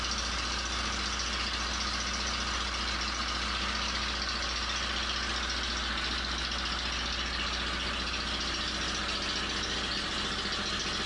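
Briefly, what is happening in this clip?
Small portable generator engine running steadily at an even idle. The builder claims it runs on gas made from water in an electrolysis cell rather than on petrol.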